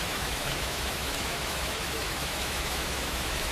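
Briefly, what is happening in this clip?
Steady rain sound: an even, unbroken hiss with no breaks or swells.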